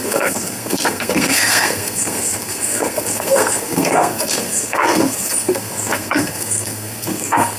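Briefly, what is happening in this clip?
Carrot pieces dropped by hand into a small glass bowl.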